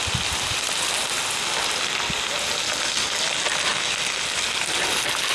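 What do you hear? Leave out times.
Meat frying in hot oil in a pot, with a steady sizzle. Over it, a chef's knife taps irregularly on a plastic cutting board as tomatoes are diced.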